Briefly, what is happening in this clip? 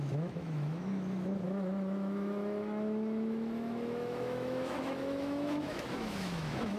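Toyota Supra's straight-six engine pulling through the gears. Its note climbs, drops sharply at each of about four gear changes, and holds steady between them, with wind noise from the open roof.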